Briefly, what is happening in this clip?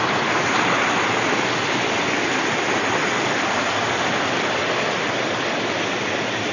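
Mountain waterfall rushing.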